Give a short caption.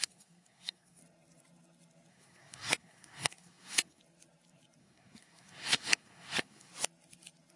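Burning logs crackling and popping, played backwards: irregular sharp snaps, a few much louder than the rest, over a faint steady low hum.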